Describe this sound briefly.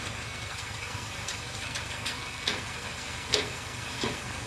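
Diesel engines running steadily with a low rumble.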